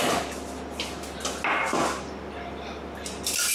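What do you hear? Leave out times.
Metal spoon and small bowl clinking and knocking on and off as melted dark chocolate is stirred, a dozen or so separate sharp clicks and knocks, some with a short ring.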